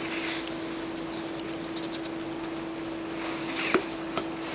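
A steady low hum over faint hiss, with one sharp click about three and a half seconds in as a spoonful of creamy topping is set onto a mussel half-shell on a wooden board, and a softer tick shortly after.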